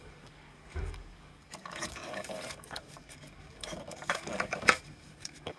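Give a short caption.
Close handling noise: scratchy rustling and scattered sharp clicks.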